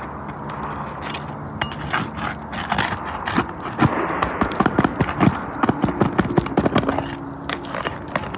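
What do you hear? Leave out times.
Flat steel pry bar knocking and scraping under asphalt shingles as the tabs are pried up, heard as scattered sharp taps that come in clusters.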